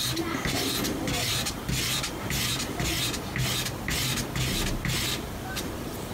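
Double-edged carving knife blade rubbed back and forth on wet sandpaper: a scraping stroke about two to three times a second, stopping near the end.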